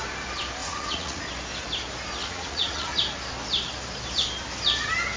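Small birds chirping: one bird repeats short, high, falling chirps about twice a second, with fainter bird calls mixed in over a steady low hum.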